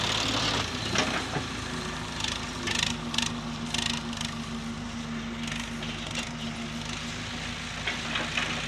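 Kobelco Yutani hydraulic excavator's diesel engine running steadily under load while the bucket digs into soil, with a few sharp knocks from the bucket and its linkage.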